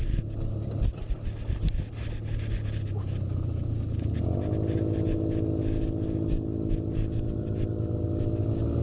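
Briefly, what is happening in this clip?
Off-road buggy engine running while driving.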